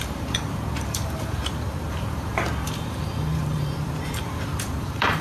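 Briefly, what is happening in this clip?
Chopsticks clicking and scraping against a porcelain rice bowl while eating: scattered light clinks.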